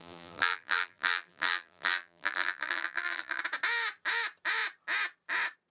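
Mallard duck call blown in a loud string of quacks to a flock of ducks overhead. The quacks start about half a second in, with a fast run of short notes in the middle.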